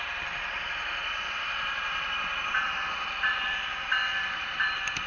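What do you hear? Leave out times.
An N-scale model train running on its track, heard from a camera riding aboard: a steady whine and rumble of the small motor and wheels.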